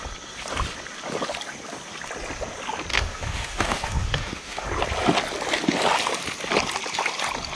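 Creek water splashing and sloshing in irregular bursts as a hooked small wild brown trout is played and the angler wades in to land it.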